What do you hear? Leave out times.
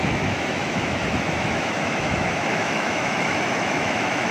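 Fast-flowing floodwater rushing steadily over a flooded field and bank.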